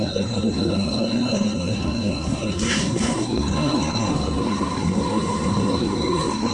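Cabin noise of a LiAZ 5292.67 city bus under way: the steady drone of its compressed-natural-gas YaMZ-53624 engine mixed with road rumble. About two and a half seconds in there are two brief bursts of noise.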